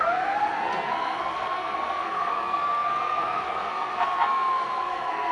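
Fire engine siren winding up in pitch over about a second, then holding a long wail that slowly sinks, over the truck's idling engine.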